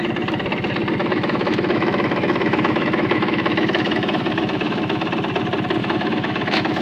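Simson moped's single-cylinder two-stroke engine running steadily at low revs, a fast even putter. Two short clicks near the end.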